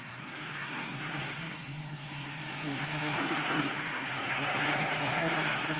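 Hexcopter's six electric motors and propellers buzzing steadily in flight, growing louder about three seconds in as it comes closer.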